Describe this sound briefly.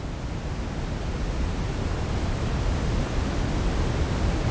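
Simulated ocean wave.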